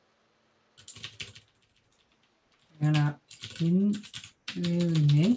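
A quick burst of typing on a computer keyboard, faint clicky keystrokes about a second in that last about a second. A man starts speaking about halfway through.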